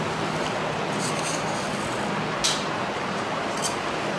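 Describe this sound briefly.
Steady hiss from a pot of oil heating with fenugreek seeds over a lit gas burner, with a few light clinks of a metal spoon against a clay spice box.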